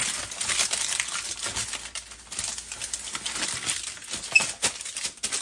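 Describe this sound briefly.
Aluminum foil crinkling and crackling as it is handled and pressed into an air fryer basket, with two short pauses.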